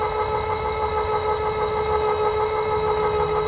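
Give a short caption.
Rotork IQTM500 electric valve actuator's motor running as it drives the valve closed during its automatic limit-setting calibration: a steady whine with a fast flutter, sagging slightly in pitch.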